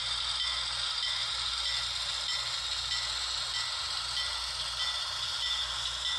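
Sound of a Rapido HO-scale 44-ton switcher model: its diesel engine running steadily while its bell rings evenly, about one and a half strikes a second.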